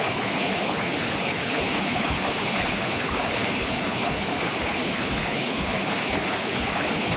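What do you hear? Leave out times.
Fast brown floodwater rushing and churning as whitewater over rapids: a steady, loud rush of a strong current in a river swollen by flooding.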